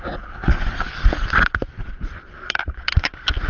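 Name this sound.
fishing reel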